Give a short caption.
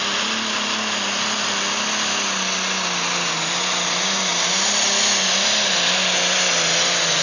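Pro Stock pulling tractor's turbocharged diesel engine running flat out under load as it drags the sled.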